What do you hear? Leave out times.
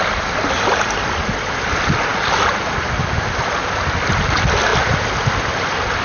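Small sea waves lapping and splashing in the shallows: a steady wash of water with frequent small splashes as the ripples break.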